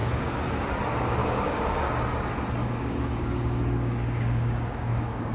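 A steady engine hum under a wash of outdoor noise, dipping slightly about four and a half seconds in.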